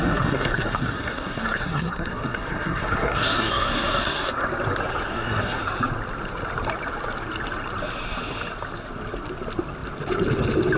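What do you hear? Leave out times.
Muffled underwater sound through a GoPro Hero 3's waterproof housing: a steady hiss and rumble of water.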